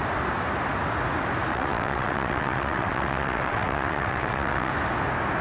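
Steady, unbroken rush of the Missouri River's current flowing past.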